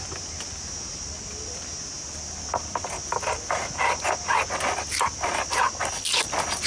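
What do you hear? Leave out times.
Round hand stone crushing and grinding red and green chillies on a flat stone slab.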